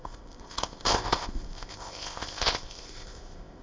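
Plastic shrink-wrap crinkling and tearing as it is pulled off a box of trading cards, with louder crackles about a second in and again near three seconds.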